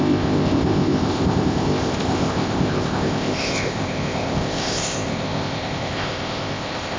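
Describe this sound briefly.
JR Kyushu 415 series electric multiple unit running past as it pulls away: a steady rumble of wheels and running gear.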